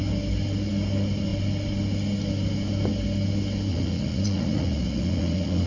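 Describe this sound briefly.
A faint, steady low hum with a few soft clicks.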